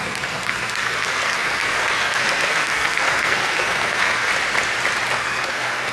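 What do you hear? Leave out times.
Congregation applauding.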